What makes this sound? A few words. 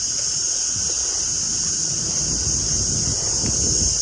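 cicada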